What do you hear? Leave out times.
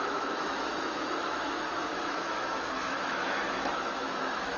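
Eufy RoboVac 30C robot vacuum running on a rug: a steady whirring noise with a faint steady whine on top. Its owner finds it not too noisy.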